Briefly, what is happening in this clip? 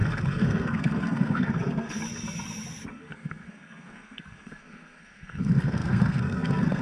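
Scuba diver breathing through a regulator underwater.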